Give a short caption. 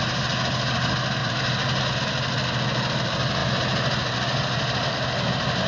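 Claas Lexion 780 combine harvester running under load while cutting wheat.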